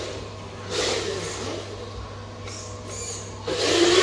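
Small electric drive motor and gears of a homemade remote-control truck running as it drives and turns on a tile floor, with a steady low hum beneath.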